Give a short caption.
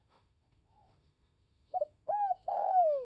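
Spotted dove cooing.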